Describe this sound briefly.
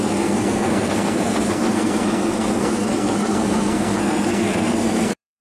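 Bulk feed truck's engine and feed-drawing machinery running steadily under load, pulling feed out of a silo into the truck.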